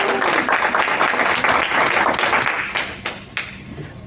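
Audience applauding, the claps thinning out and dying away about three seconds in.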